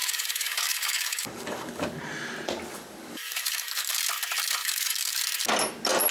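Scraping and rubbing on the wooden floor of a kitchen cabinet, thick with small clicks, as the top mounting bolts of an over-the-range microwave are backed out by hand. A louder clatter comes near the end.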